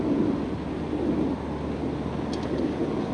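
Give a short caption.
Road traffic passing close by, heard from a bicycle riding in the lane beside it: a steady rush of car and tyre noise.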